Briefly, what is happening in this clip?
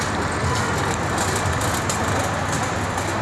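Steady background din of a large warehouse store: a low hum and hiss with scattered faint clicks and clatter.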